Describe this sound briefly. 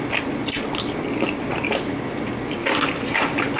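Close-miked eating of cheese oven spaghetti.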